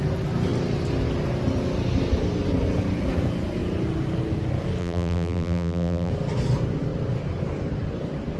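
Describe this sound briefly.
Steady low hum of city ambience, mostly distant road traffic.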